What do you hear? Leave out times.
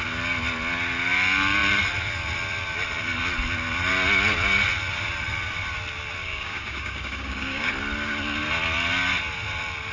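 Dirt bike engine under way on a trail, revving up repeatedly and dropping back as the throttle is opened and closed through the gears.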